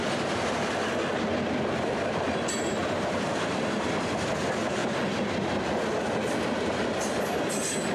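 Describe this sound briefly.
Freight train cars—tank cars and covered hoppers—rolling past at close range: a steady, loud rumble and clatter of steel wheels on rail, with a couple of brief high squeaks.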